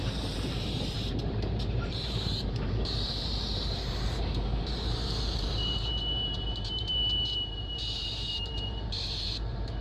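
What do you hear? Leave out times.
Freight train of tank cars rolling past with two diesel switcher locomotives: a steady rumble of wheels on rail and engine.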